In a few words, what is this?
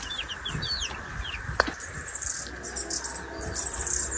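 chicks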